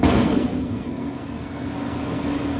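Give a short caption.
Front-load garbage truck working: its diesel engine runs under load while the forks come down.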